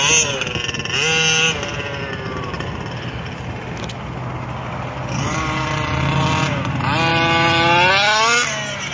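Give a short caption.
Losi 5B 1/5-scale gas RC buggy's Scott Finlay 34cc reed-case two-stroke engine being driven hard, revving up and dropping back again and again, its pitch climbing and falling with each burst of throttle.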